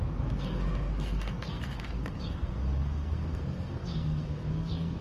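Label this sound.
birds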